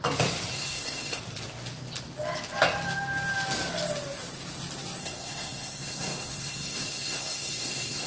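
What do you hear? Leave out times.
Butter sizzling as it melts in a stainless steel pan.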